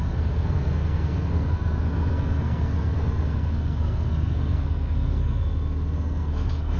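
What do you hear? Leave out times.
Semi truck's diesel engine heard from inside the cab, running at low speed with a steady low rumble.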